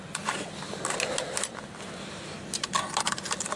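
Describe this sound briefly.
Small mechanical clicks and clacks of a Lakefield Mossberg Mark 3 .22LR rifle as its box magazine is pulled out to clear a jam.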